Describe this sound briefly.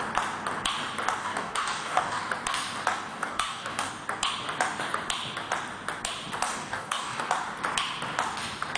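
Table tennis rally.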